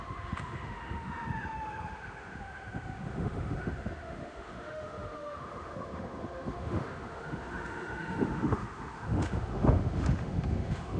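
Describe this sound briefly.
Emergency vehicle sirens: one steady tone that slowly drops in pitch while another wails up and down, repeating.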